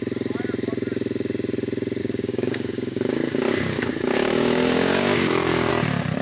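Yamaha Big Bear ATV's single-cylinder four-stroke engine idling with an even pulse, then revving up from about three and a half seconds in as the quad pulls away.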